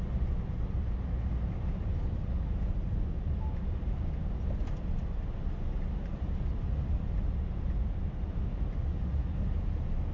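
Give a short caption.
Steady, deep drone of a Scania 16-litre V8 diesel truck under way, heard inside the cab, mixed with road and tyre rumble.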